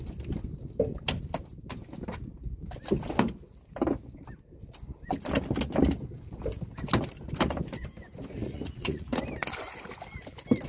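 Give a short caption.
Fyke net being hauled hand over hand into a small boat: water splashing and dripping off the mesh, with frequent irregular knocks as the hoops and net hit the side of the boat.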